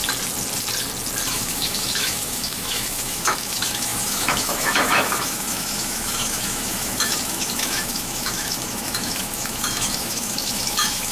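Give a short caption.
Rolled belt fish (hairtail) fillets sizzling as they pan-fry in hot oil in a black steel frying pan, a steady hiss with many small pops and crackles.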